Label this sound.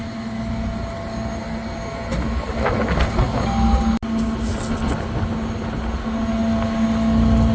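combine harvester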